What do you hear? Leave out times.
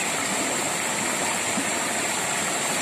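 Steady rushing noise like running water.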